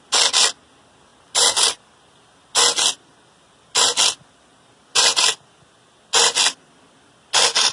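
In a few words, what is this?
servo motor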